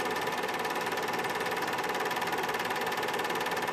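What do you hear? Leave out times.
Home-movie film projector running: a steady, unchanging mechanical whir with a few constant tones.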